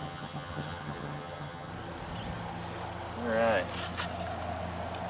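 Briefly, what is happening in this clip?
Honey bees buzzing in a steady hum around an open hive.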